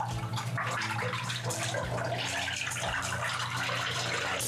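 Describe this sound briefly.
Zoeller M63 submersible sump pump on a test run in its pit.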